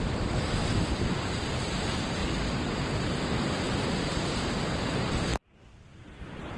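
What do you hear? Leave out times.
Whitewater rapids on a mountain river, a steady loud rush of water heard close up from a kayak.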